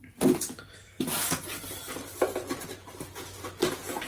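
Handling sounds on a tabletop: a knock about half a second in, then rustling and light knocks, with a sharp click near the end.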